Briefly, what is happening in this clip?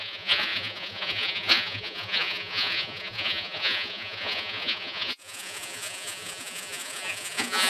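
Steel spoon stirring and scraping a spice paste frying in a metal pan, irregular scrapes and clicks over a continuous sizzle as the masala is fried down with a little water.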